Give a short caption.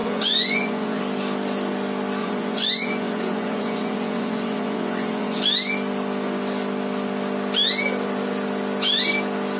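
Caged domestic canary singing in a house-sparrow style.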